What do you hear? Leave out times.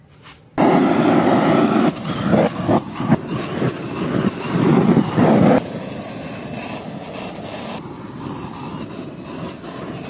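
Handheld gas blowtorch burning with a steady, loud hissing flame as it singes a cow's head.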